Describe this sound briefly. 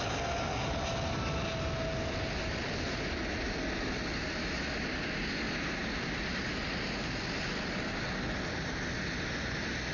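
Boeing 777 twin turbofan engines at take-off power: a steady, loud jet roar throughout.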